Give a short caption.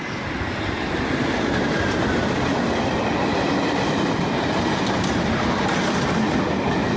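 Class 37 diesel locomotive with its English Electric V12 engine hauling a test train through a station, growing steadily louder as it approaches and passes.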